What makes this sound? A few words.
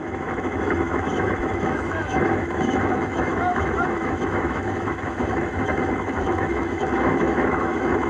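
paintball gun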